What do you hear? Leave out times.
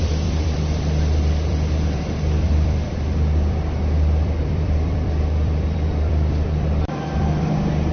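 Passenger coaches of a departing train rolling past on the rails: a steady low rumble and hum with wheel hiss.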